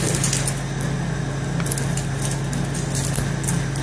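Light, scattered metallic clinks and jingles of kitchen metalware, with a faint steady low hum underneath.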